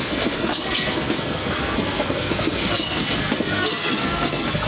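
RENFE Cercanías electric multiple unit passing close by, a steady rumble and rush of wheels on rail, with a few short high-pitched squeaks about a second in and again near three and four seconds.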